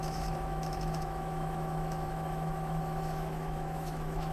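Steady electrical hum of a Haas ST-10 CNC lathe standing with its spindle stopped, with a few faint clicks from the hand-jog controls as the tool turret is inched toward the bar.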